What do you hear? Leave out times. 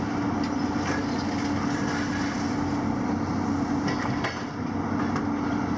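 Hydraulic demolition excavators, a JCB and a Hitachi 250, running steadily with a constant droning hum from engine and hydraulics, over a continual clatter and crunch of concrete and metal rubble being worked by their grabs.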